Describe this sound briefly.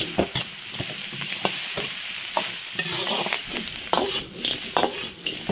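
Chicken pieces sizzling in hot oil in a large iron wok while a metal ladle stirs them, scraping and knocking against the wok again and again at an uneven pace.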